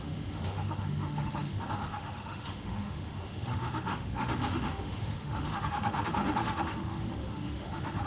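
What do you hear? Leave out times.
Graphite pencil scratching on drawing paper in quick, repeated hatching strokes, with brief pauses where the pencil lifts off.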